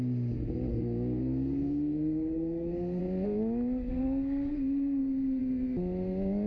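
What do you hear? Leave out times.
BMW S1000RR sportbike's inline-four engine heard from the saddle.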